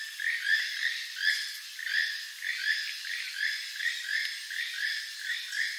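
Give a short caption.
Keel-billed toucan calling.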